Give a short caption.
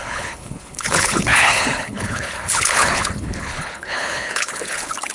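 Lake water sloshing and splashing in a series of uneven swishes.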